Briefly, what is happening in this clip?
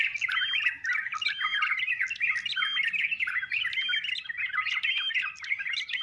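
Yellow-vented bulbul (trucukan) calling rapidly and without a break, short notes following one another so closely that they overlap into a continuous noisy chatter.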